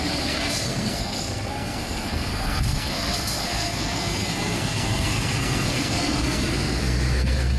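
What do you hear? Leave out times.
Road traffic on a city street.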